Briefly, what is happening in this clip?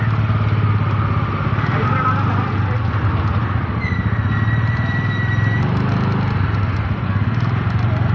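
Motor scooter engine running steadily at a low idle.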